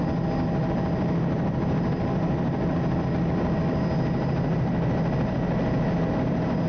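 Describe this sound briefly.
Helicopter in steady flight, heard from inside the cabin: a loud, unchanging low drone of engine and rotor with several steady whining tones above it.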